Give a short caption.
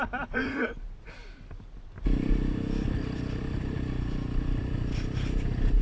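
125cc dirt bike's engine running steadily while the bike lies fallen on the trail.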